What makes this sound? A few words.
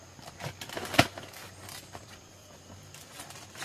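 leaves and twigs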